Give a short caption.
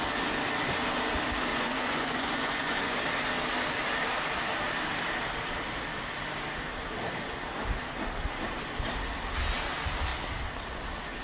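Side-street traffic ambience.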